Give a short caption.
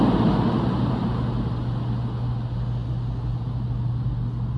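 RENPHO white noise sound machine playing one of its built-in nature sounds through its small speaker.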